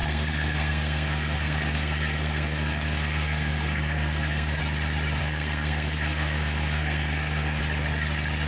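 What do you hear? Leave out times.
Cummins diesel generator engine running steadily, its turbocharger and exhaust glowing red hot.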